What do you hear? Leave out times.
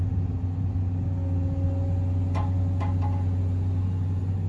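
CAT M318D wheeled excavator's diesel engine running steadily while its hydraulic high-rise cab lowers.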